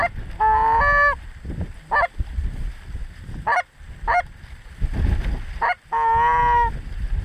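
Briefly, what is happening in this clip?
Geese honking: many short honks.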